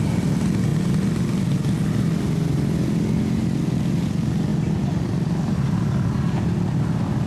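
Steady rumble of road traffic, cars and motorbikes crossing a pontoon bridge.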